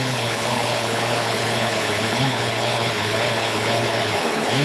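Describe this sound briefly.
Vermeer stump grinder running at full throttle, its cutter wheel grinding a tree stump. The engine note sags and recovers over and over as the wheel is swept through the wood and the engine labours under the load.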